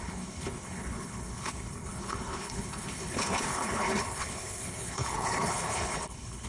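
Stunt scooter riding: the wheels roll on the park's surface with scattered light clicks, then one loud, sharp clack a little over four and a half seconds in. The rolling stops suddenly about a second later.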